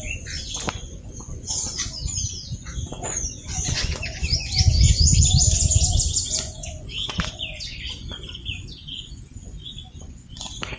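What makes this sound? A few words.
bird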